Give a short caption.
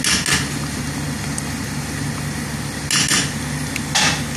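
A metal spoon clinking against the rim of a metal cooking pot, six short sharp taps in three quick pairs, as ketchup is knocked off the spoon into the sauce. A steady low hum runs underneath.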